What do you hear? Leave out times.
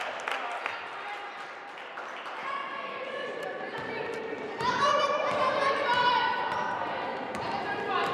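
Basketball dribbled and bouncing on a hardwood gym floor, mixed with shouted voices from players, coaches and spectators, all echoing in the gymnasium.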